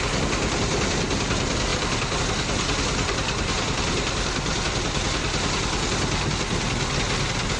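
An engine running close by, loud and steady with a rapid rattling pulse; it starts abruptly about a tenth of half a second in.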